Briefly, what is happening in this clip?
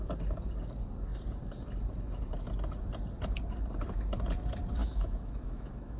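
Inside the cab of a 2005 Toyota Prado crawling over a rough dirt track: a low engine and road rumble, with frequent rattles, knocks and jangling from the body and loose items as it bumps along.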